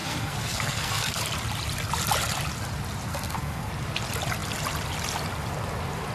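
Ohio River floodwater lapping and trickling, with faint irregular small splashes over a steady low rumble.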